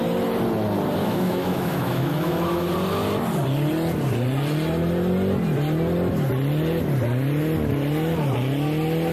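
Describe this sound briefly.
A drag-racing car's engine revving.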